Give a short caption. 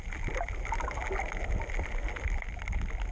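Underwater sound picked up by a snorkeler's camera: muffled water sloshing over a steady low rumble.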